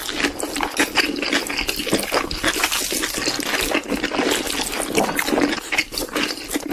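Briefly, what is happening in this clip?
Close-miked wet eating sounds: a dense, continuous stream of mouth smacks, chewing and slurping of noodles and a soft cream-topped dessert, starting after a moment's silence.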